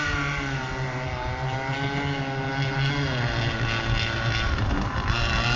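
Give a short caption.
Radio-controlled boat's motor running flat out across the water, its pitch rising and falling continuously as the throttle is worked.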